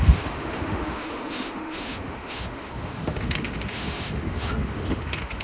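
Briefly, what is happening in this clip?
LIXIL touch-up aerosol paint can spraying in short bursts, a series of brief hisses onto an aluminium door handle.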